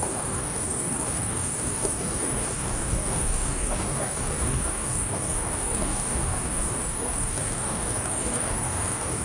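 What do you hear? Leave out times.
A steady, high-pitched insect chorus, crickets and the like, over a soft wash of gently lapping lake water, with a few faint short chirps scattered through.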